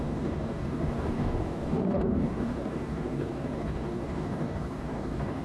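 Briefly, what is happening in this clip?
City bus running, heard from inside: a steady engine and road drone.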